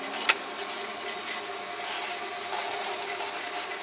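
Felt-tip marker drawing on paper, a faint scratching as lines are traced, with one sharp click about half a second in.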